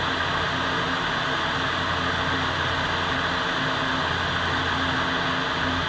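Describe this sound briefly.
Steady rushing air in a paint spray booth: the booth's ventilation fans running while a compressed-air spray gun hisses as it sprays paint.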